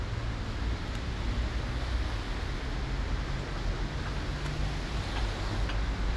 Ascolto il tuo cuore, città. I listen to your heart, city. Several chapters **SCROLL DOWN FOR ALL RECORDINGS** - Evening walk with bottles in the garbage bin in the time of COVID19 Soundwalk
"Evening walk with bottles in the garbage bin in the time of COVID19" Soundwalk
Chapter XCVII of Ascolto il tuo cuore, città. I listen to your heart, city
Thursday, June 4th 2020. Short walk in San Salvario district including discard of bottles waste, eighty-six days after (but day thirty-two of Phase II and day nineteen of Phase IIB and day thirteen of Phase IIC) of emergency disposition due to the epidemic of COVID19.
Start at 6:01 p.m. end at 6:24 p.m. duration of recording 22'45''
The entire path is associated with a synchronized GPS track recorded in the (kml, gpx, kmz) files downloadable here: